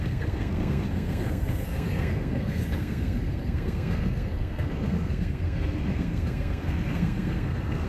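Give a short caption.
Empty coal hopper cars rolling past close by: a steady rumble and clatter of steel wheels on rail.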